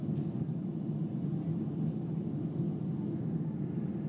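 Steady cabin noise of a jet airliner climbing after take-off: the engines and rushing air form an even, deep drone.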